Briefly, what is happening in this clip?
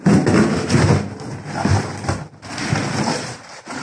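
Crumpled brown packing paper and cardboard rustling and crackling as a parcel is unpacked by hand, coming and going unevenly.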